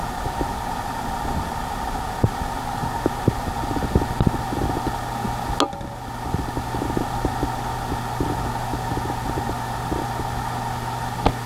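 Steady low background hum with scattered faint clicks and taps, and one sharper click about five and a half seconds in.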